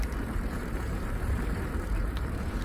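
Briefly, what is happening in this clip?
Steady rumbling wind and ride noise while travelling along a rough asphalt path.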